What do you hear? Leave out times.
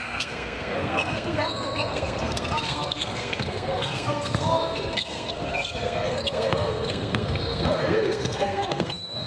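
Live basketball game sounds in a large echoing gym: a ball bouncing on the hardwood court, short high sneaker squeaks, and overlapping voices of players and spectators calling out.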